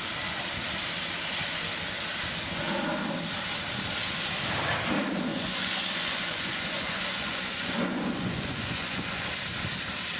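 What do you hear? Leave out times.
South African Railways Class 15CA steam locomotive starting a heavy train up a grade.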